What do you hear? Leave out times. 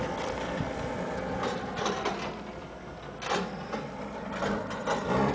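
2005 Ski-Doo Summit snowmobile's two-stroke engine running steadily at idle, a rattly mechanical sound with scattered sharp clicks.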